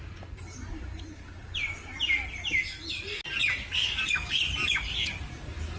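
A bird calling: a quick run of about five falling notes about one and a half seconds in, then a denser burst of high calls for another second and a half.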